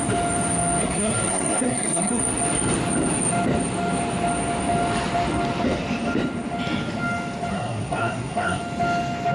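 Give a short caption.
Tokyo Metro Ginza Line 1000-series train rolling slowly over a level crossing, its wheels clacking regularly over the rail joints, while the crossing's warning alarm sounds as a steady tone.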